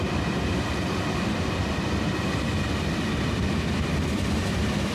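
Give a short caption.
A single-deck TGV rolling along the platform, a dense rumble of wheels on rail with a low drone.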